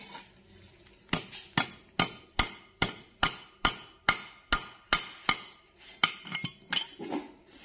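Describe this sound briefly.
Small steel hammer tapping a greased 6001 ball bearing into the steel bearing housing of a swing arm.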